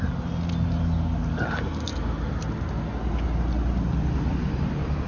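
A motor vehicle's engine running with a steady low hum that grows louder near the end, with a few light clicks over it.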